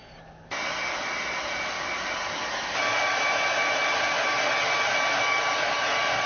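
Blow dryer switched on about half a second in, running with a steady rush of air and a whine. It steps up louder around two and a half seconds in, and a high whine rises in pitch and then holds.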